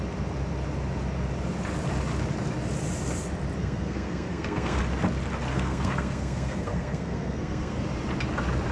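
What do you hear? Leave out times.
Takeuchi tracked excavator's diesel engine running steadily under load while its bucket digs and spreads dirt, with scattered clanks and scrapes from the bucket.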